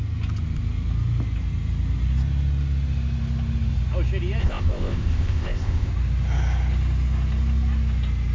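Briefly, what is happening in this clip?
Jeep Wrangler engine running at low revs while crawling over boulders.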